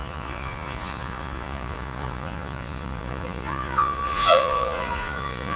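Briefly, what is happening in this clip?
Orion VII Next Gen city bus at the stop. A sharp air hiss comes from its brakes or doors.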